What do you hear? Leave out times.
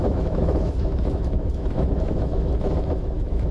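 Shonan Monorail car running at speed, heard from inside: the steady rumble of its rubber-tyred suspended train.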